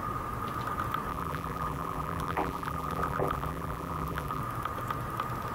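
Maltese puppies' claws ticking and pattering on a vinyl floor as they scuffle and move about, faint small clicks throughout. About two and a half seconds in come two brief yips that fall in pitch.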